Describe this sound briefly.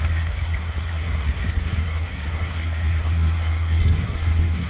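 Wind buffeting the microphone: a loud, fluttering low rumble with a few faint short ticks early on.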